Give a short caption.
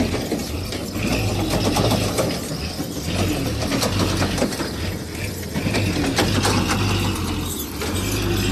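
Heavy truck's diesel engine working hard under load as it pulls out of soft sand, with clanks and rattles from the truck.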